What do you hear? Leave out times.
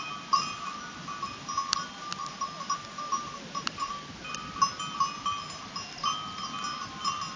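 Bells on grazing goats clinking and ringing irregularly as the herd moves and feeds.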